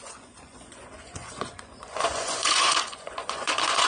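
Post Nilla Banana Pudding cereal poured from its box into a plastic bowl: a brief rustle at the start, then from about two seconds in a dense rattling patter of small dry pieces hitting the bowl.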